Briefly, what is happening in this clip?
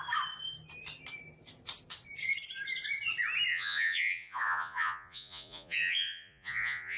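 White-rumped shama of the Medan strain singing a long, varied run of whistled phrases and fast chattering trills.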